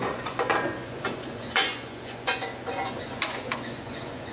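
Irregular metallic clinks and knocks as a steel exhaust header is worked up into place on an LS V8 from underneath the car, its tubes tapping against the block and subframe. A steady low hum runs underneath.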